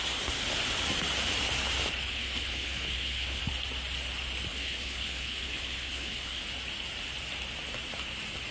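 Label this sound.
rain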